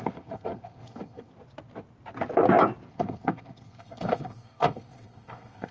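Hard plastic battery tray being handled and pushed down into its seat in an engine bay: a series of light knocks, clicks and scrapes, with a louder scrape a little under halfway through and a sharp click near the end.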